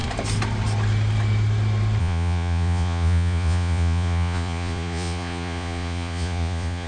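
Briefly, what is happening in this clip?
Tractor diesel engine running steadily under load while it pulls a drainage tile plow, heard from inside the cab as a constant low drone, with a few light clicks and rattles.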